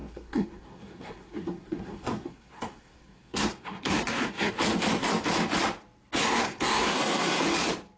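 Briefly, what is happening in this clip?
Socket ratchet clicking in quick back-and-forth strokes as it tightens the nut on a scooter's steering-column bolt.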